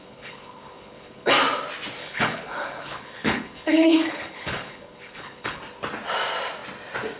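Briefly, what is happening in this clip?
A woman breathing hard during jump lunges and burpees.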